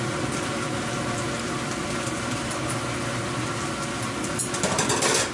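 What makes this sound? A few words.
range hood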